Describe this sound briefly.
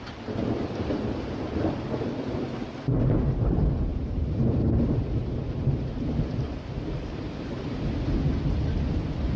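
Steady rain with a long peal of thunder.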